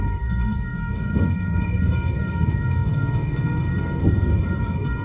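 Railroad crossing bell ringing in rapid, even strokes while the crossing gates rise, cutting off suddenly near the end as the gates reach upright. A loud low rumble runs underneath.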